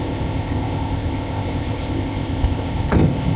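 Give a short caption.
A vehicle engine idling steadily with a low hum.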